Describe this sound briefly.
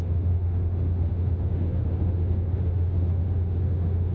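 Cabin noise of an Embraer E195 climbing after take-off, heard inside the cabin over the wing: its GE CF34-10E turbofans and the airflow make a steady, deep rumble with a faint steady hum above it.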